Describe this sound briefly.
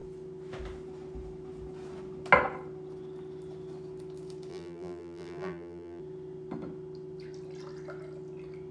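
Kitchen handling sounds over a steady low hum: a series of sharp knocks and clunks.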